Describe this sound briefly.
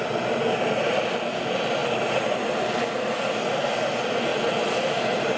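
Handheld gas torch flame burning with a steady rush as it heats aluminum square tubing to brazing temperature for HTS-735-11 rod.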